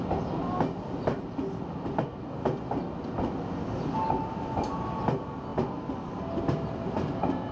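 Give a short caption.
KRL Commuter Line electric multiple unit rolling slowly past, its wheels clicking irregularly over rail joints under a steady rumble. High whining tones hold and step between a few pitches.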